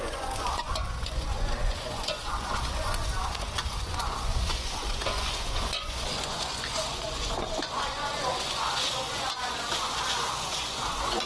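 Metal spatula scraping and clinking against a large metal wok as fried rice is scooped out, over a steady frying sizzle. There are sharp clinks every second or so.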